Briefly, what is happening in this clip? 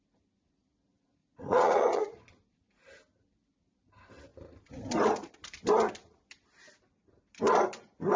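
Basset hound barking at a cat outside the window.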